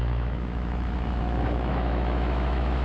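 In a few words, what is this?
paramotor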